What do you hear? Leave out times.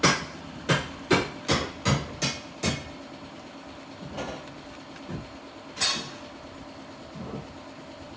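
Hammer blows during boat steering assembly: a few lighter knocks.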